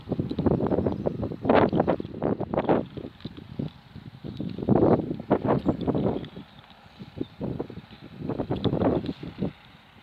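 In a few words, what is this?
wind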